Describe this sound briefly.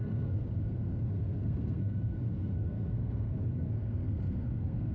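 Boeing 737 cabin noise from a window seat over the wing: the jet engines run at a steady pitch, a low drone with a constant high whine, while the aircraft rolls along the runway. A few faint clicks come through.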